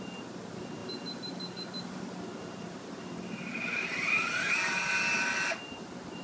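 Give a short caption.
Sky-Watcher AllView robotic mount's motors whining as it slews the camera to the next panorama position.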